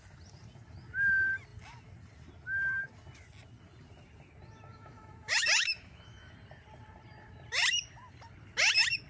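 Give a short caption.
Young lutino rose-ringed parakeet calling: two short level whistles.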